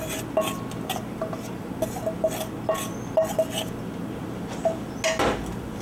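A spoon clinking and tapping against a cooking pot: a dozen or so uneven clinks, each with a short ring. The loudest comes about three seconds in, and a louder double knock follows about five seconds in.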